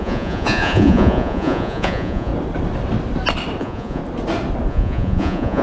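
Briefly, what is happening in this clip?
Batting-cage ambience.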